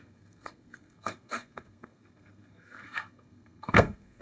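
Cardboard tuna package being handled: scattered light clicks and rustles. Near the end come two sharp knocks about half a second apart.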